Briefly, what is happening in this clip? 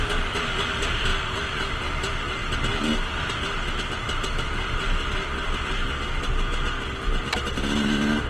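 TM Racing 250cc dirt bike engine running under way, its pitch rising in short revs several times as the throttle is opened.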